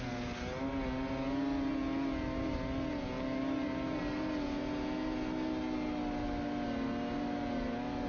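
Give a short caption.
Snowmobile engine running under way.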